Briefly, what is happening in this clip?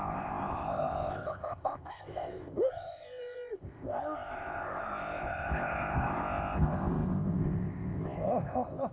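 Steel roller coaster car running along its track with a steady low rumble. Over it come a rider's repeated wordless calls and whoops, several of them long falling wails.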